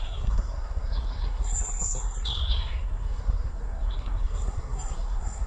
04:30 Berlin, Alt-Friedrichsfelde, Dreiecksee - train junction, pond ambience
Deutschland